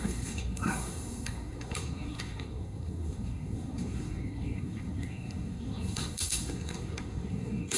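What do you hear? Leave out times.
Hand work on a jet-ski engine during assembly.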